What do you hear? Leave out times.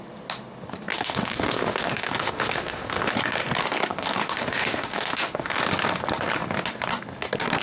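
A plastic snack bag crinkling as it is handled and turned over in the hands.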